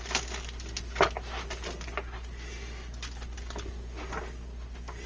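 Packaging handled by hand: a plastic-sealed instruction manual and its wrapping give soft rustles and scattered light taps and clicks. A few sharper clicks come about a second and about two seconds in, over a faint low hum.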